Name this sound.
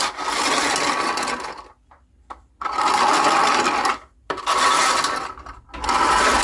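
gearbox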